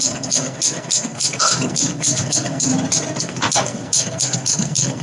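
Wire whisk stirring dry flour and cocoa powder in a glass bowl, the wires clicking against the glass about four times a second.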